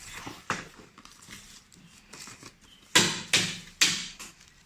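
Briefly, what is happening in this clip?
Unboxing by hand: a cardboard box being opened and its packaging handled, giving an uneven run of knocks, scrapes and rustles.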